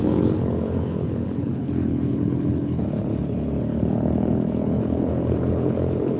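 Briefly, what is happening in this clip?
A pack of small motorcycles riding together, heard from one of the moving bikes.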